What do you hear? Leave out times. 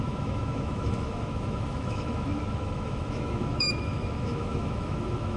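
Steady background hum of a large indoor badminton hall.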